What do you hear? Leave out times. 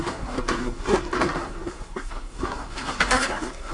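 Cardboard trading cards being slid and flicked off a hand-held stack one at a time: soft scattered rustles and flicks, over a faint steady low hum.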